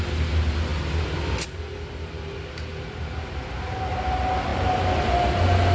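A steady low hum, with one light click a little under one and a half seconds in and a faint thin whine over the last couple of seconds.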